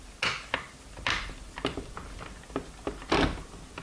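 Light clicks and taps of a screwdriver against the plastic chassis and screws of a Tamiya Midnight Pumpkin RC truck as it is taken apart: a dozen or so scattered clicks, with a slightly louder knock about three seconds in.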